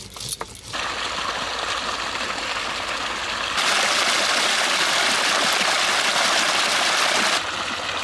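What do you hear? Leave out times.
Dried red chillies and cumin crushed on a stone grinding slab (sil-nora) with a hand-held grinding stone, in quick scraping and knocking strokes.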